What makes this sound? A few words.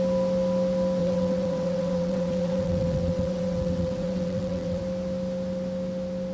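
meditation bell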